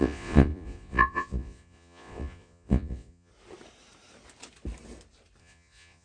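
Metal gearbox parts of a Land Rover Series gearbox knocking and clunking as they are handled on the bench, with a short metallic ring about half a second in. The knocks come thick at first and thin out over the last few seconds.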